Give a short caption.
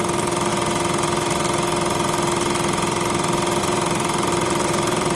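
Steady, unchanging running hum of an 8 mm film projector during transfer, with a constant tone through it. It does not follow the trolleys on screen.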